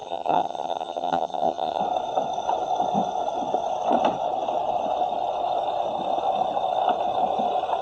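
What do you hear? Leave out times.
Underwater ambience picked up by an Insta360 X3 camera's built-in microphone on the sea floor: a steady muffled noise with scattered irregular clicks and pops.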